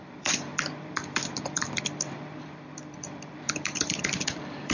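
Keystrokes on a computer keyboard as a terminal command is typed: irregular runs of clicks, a pause in the middle, then another quick run and a single lone key press about four and a half seconds in.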